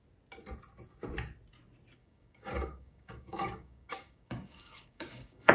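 Paper towel wiping wet acrylic paint off a canvas edge and hands shifting the canvas on a plastic-covered spin table: a handful of short, scattered rubbing and scraping strokes with quiet gaps between, the loudest just before the end.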